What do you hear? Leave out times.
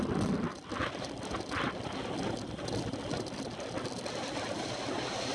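Wind rushing over the microphone of a handlebar-mounted camera on a road bicycle at race speed, mixed with tyre and road noise.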